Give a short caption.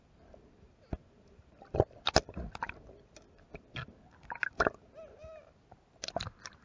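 Irregular sharp clicks and crackles picked up underwater by a camera in its waterproof housing during a freedive, some much louder than others.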